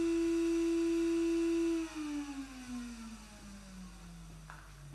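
Electric motor spinning the segmented toothed disc of a Fizeau speed-of-light apparatus: a steady high whine with overtones that, about two seconds in, begins to fall steadily in pitch and fade as the disc slows down.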